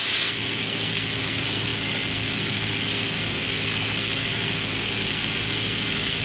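Piper Cherokee's piston engine and propeller droning steadily in flight, heard from inside the pilot's headset ear cup.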